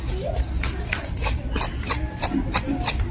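Scales being scraped off a whole cro cro (croaker) fish: quick, uneven rasping strokes, about four a second. This is a second scaling pass to get off the scales left after the first.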